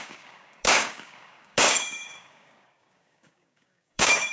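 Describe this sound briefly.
Nine pistol shots fired in an uneven string, each with a short echo, including two quick pairs.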